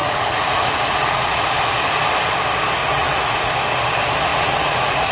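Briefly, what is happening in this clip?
Airbus A380's four Rolls-Royce Trent 900 turbofan engines running at low taxi power as the airliner taxis toward the listener: a steady jet rush and hiss with a low rumble underneath.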